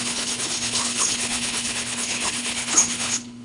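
Sandpaper rubbing by hand along the grain of a wooden spoon's turned handle in quick back-and-forth strokes, to take out the sanding marks left from sanding with the lathe spinning. It stops about three seconds in, with a faint steady hum underneath.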